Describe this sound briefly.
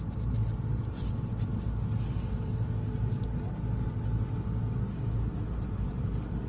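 A steady, loud low rumble with a constant hum, like a nearby motor or machinery.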